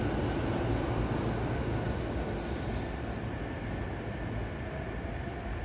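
Electric commuter train running, a steady rumble with faint whining tones, easing slightly in level. A high hiss comes in about half a second in and stops about three and a half seconds in.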